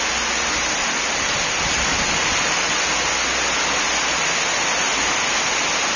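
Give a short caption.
Steady rain falling, an even hiss that keeps on without a break.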